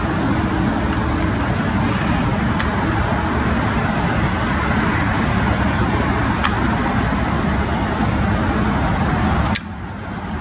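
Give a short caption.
Steady low background rumble and hiss with three sharp clicks.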